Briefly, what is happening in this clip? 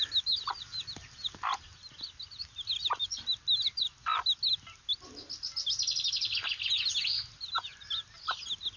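A mother hen clucking softly while her chicks peep continuously. The peeps are short, high calls.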